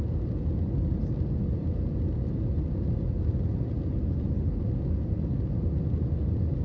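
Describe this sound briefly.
Steady airliner cabin noise heard from a window seat: jet engines and rushing airflow, with a steady hum tone running through it, as the airliner descends on approach to land.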